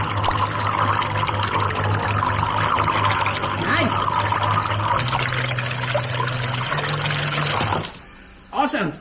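Small electric outboard motor running with its propeller submerged in a bucket, churning and splashing the water over a steady electric hum. The hum steps up in pitch twice as the speed rises, then cuts off about a second before the end. The motor is now spinning in the right direction after two of its wires were swapped.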